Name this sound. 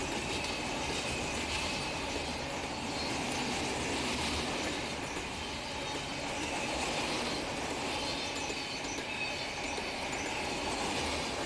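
train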